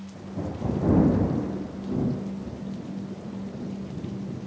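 Thunder rumbling over steady rain, swelling about a second in and again near two seconds, then fading into a long rolling rumble. A low tone hums underneath.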